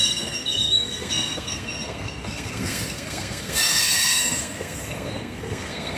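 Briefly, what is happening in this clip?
Freight train of tank cars rolling past with a steady rumble.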